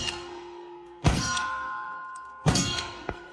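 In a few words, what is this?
gunshots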